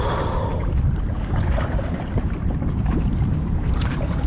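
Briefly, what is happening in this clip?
Wind buffeting the microphone over small waves sloshing against shoreline rocks.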